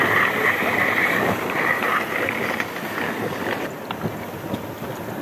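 Wind blowing across the microphone, a steady rushing hiss, with a high steady whine for the first two and a half seconds or so.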